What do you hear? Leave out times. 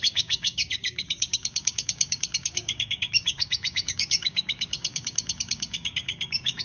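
Lovebird singing its ngekek, the long trill prized by lovebird keepers.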